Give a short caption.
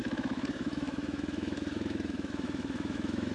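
KTM 500 XCF-W dirt bike's single-cylinder four-stroke engine running under way, holding a fairly steady pitch.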